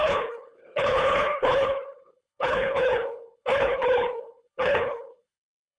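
A dog barking repeatedly: about nine loud barks, several of them in quick pairs.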